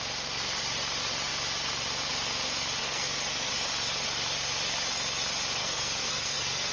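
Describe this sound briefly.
Timberking B-20 portable bandsaw mill running steadily, its engine driving the band blade through a white oak log.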